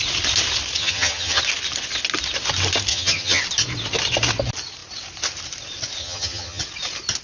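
Dry coconut palm fibre and frond bases rustling and crackling as they are pulled and torn away by hand: a fast, irregular run of crackles.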